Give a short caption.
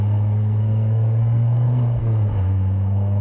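Tuned Ford Focus RS Mk2's turbocharged five-cylinder engine, with a Mountune 420 bhp conversion and full Milltek exhaust, heard from inside the cabin at speed on track.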